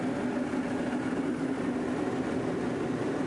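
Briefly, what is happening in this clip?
IMO tunnel car wash's rotating brushes and water spray working over the car, heard from inside the cabin as a steady, loud wash noise.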